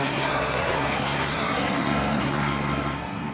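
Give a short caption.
Mercedes Unimog U1700L's six-cylinder diesel engine running as the truck drives past at low speed on a dirt track.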